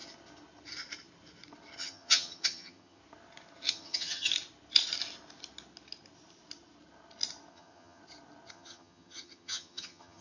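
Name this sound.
plastic packaging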